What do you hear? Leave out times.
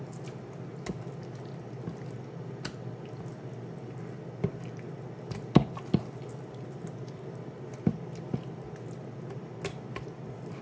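Bare hands mixing and massaging wet seasoning into raw fish fillets in a bowl: irregular soft wet squishes and clicks, over a steady low hum.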